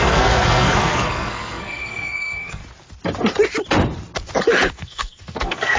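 A rushing whoosh that swells and then fades over about three seconds, with a brief steady high beep near its end. Then come short, muffled bursts of laughter being held back behind a covered mouth.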